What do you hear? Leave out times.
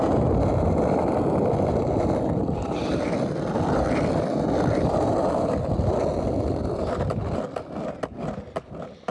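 Skateboard wheels rolling over rough asphalt, heard from a chest-mounted camera: a continuous gritty roll that swells and eases with speed, with a few sharp clicks as the wheels cross cracks.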